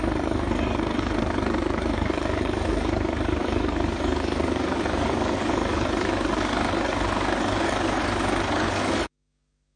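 Helicopter rotor and engine noise, loud and steady with a fast low beat, cutting off abruptly near the end.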